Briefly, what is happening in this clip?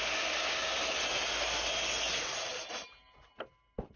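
Power saws cutting maple boards, a jobsite table saw and a Bosch sliding miter saw, each motor whining steadily as the blade runs through the wood.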